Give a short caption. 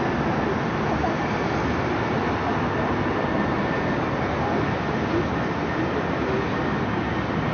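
Airbus A320 jet engines running in a steady roar that slowly grows louder.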